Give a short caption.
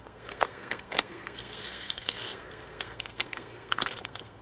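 Grill Mates seasoning packets crinkling and crackling as they are torn open and shaken out, with dry seasoning mix pouring into a glass measuring cup. The sound is scattered sharp crackles.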